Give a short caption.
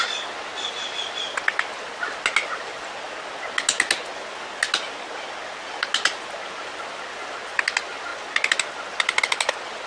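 Birds calling in woodland.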